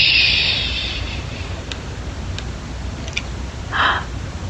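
A long whispered 'shhh', the end of a drawn-out 'hush', fades away over the first second. Then near silence with a few faint clicks and one short breath about four seconds in.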